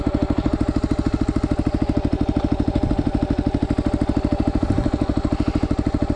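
Motorcycle engine idling with a steady, even putter of about a dozen beats a second.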